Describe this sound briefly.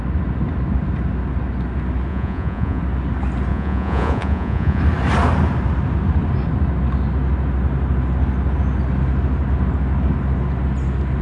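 Car driving, heard from inside the cabin: a steady low engine and road rumble.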